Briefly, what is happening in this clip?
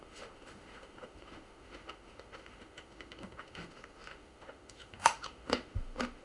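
A person biting and chewing crunchy food, with scattered sharp crunches and clicks.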